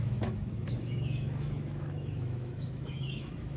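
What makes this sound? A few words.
ambient rumble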